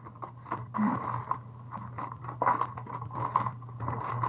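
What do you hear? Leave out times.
Scattered clicks, knocks and scrapes of objects being handled, over a steady low hum.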